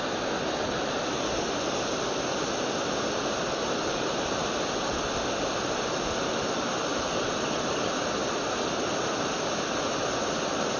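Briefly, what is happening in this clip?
Waterfall on the Vloman Kill rushing steadily.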